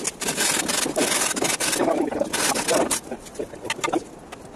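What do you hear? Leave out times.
Hand tools working green bamboo: rasping strokes and sharp knocks in two spells.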